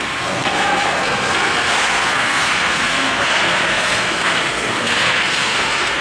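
Crowd of rink spectators cheering and clapping, a steady loud wash of noise with a faint shout about a second in.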